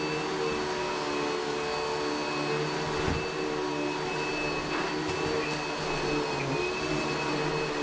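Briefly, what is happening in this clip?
Yellow Eureka upright vacuum cleaner running steadily on carpet, a constant motor hum with a high whine over it. Scattered faint knocks.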